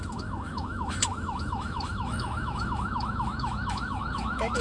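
An emergency vehicle's siren in a fast yelp, its pitch sweeping up and down about four to five times a second, over a steady low engine and road rumble.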